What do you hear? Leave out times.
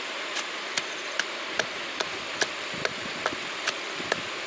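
Chopping with a blade.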